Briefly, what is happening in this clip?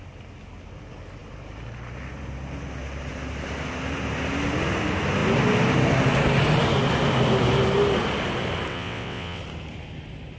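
An off-road 4x4's engine revving hard under load.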